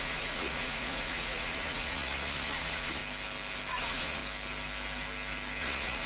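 Steady electrical hum with a low hiss, and a faint tick about three and a half seconds in.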